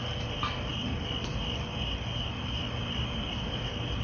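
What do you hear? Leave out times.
Crickets chirping in a steady, evenly pulsing chorus, with a low rumble beneath and a few faint scattered clicks.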